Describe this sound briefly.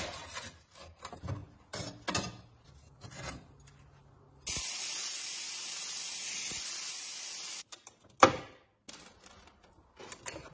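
Scraping, clinking and knocking of a metal tool against rusty iron parts of an antique stove as they are pried and worked loose, in a series of separate strokes and sharp knocks.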